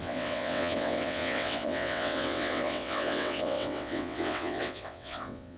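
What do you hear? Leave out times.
Curds and whey poured from a large basin through cheesecloth into a steel pot.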